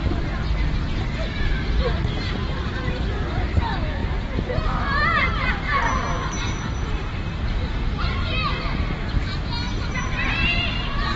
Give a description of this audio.
Sports ground in elementary school, Many children play football, Traffic sound, birds sound, Binaural recordings, Sony PCM D100+ Soundman OKM II